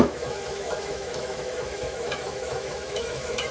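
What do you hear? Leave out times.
Electric stand mixer running steadily, mixing flour into creamed butter and sugar for a stiff cookie dough.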